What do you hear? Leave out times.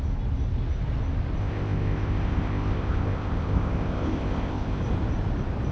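Steady low rumble of a car driving on city roads: tyre, engine and surrounding traffic noise.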